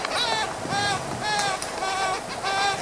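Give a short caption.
Female Magellanic woodpecker calling for food.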